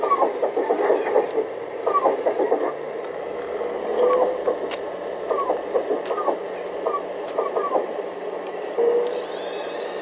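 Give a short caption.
A 1/14-scale radio-controlled Liebherr 970 hydraulic excavator working its hydraulic pump and metal tracks as it climbs onto a lowboy trailer.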